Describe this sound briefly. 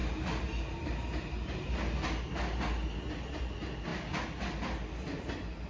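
New York City Transit R160 subway train departing a station.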